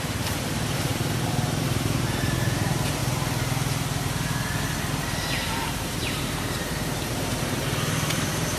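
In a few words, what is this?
ambient noise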